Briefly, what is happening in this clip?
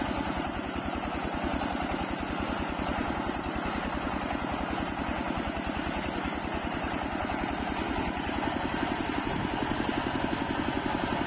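Stationary single-cylinder diesel engine running steadily, belt-driving a circular saw.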